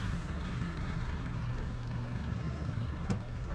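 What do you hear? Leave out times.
A car engine idling steadily close by.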